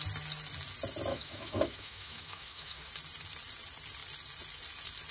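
Two slices of foie gras sizzling in a pan, frying in their own rendered fat: a steady, dense hiss.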